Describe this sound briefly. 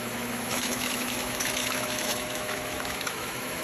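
Shark upright vacuum cleaner running steadily on carpet, with a faint steady hum over its airflow noise.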